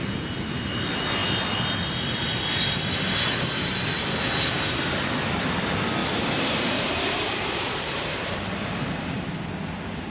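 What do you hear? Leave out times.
Jet airliner coming in to land, its engines passing over.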